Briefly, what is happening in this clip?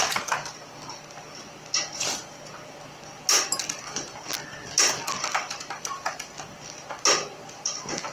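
Irregular sharp clicks and taps from cockatiels' claws and beaks as they move about a wooden tabletop and the rim of a bowl of water.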